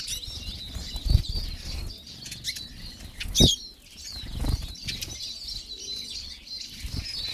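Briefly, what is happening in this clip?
A flock of Eurasian siskins twittering continuously at a seed feeder, with whirring wingbeats close by as birds flutter in and land.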